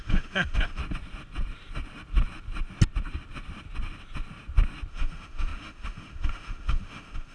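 A player's running footfalls thud about twice a second through a chest-worn action camera, with wind buffeting the microphone. A single sharp click comes about two and a half seconds in.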